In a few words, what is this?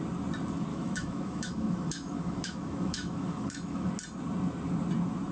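hammer on anvil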